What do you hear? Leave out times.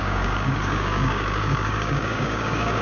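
Tractor engine running steadily as the tractor drives along, heard from the driver's seat close to its upright exhaust stack.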